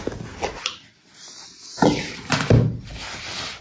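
Handling of a cardboard Apple box and its paper insert: light rustling with several sharp taps and knocks, broken by a second-long silent gap.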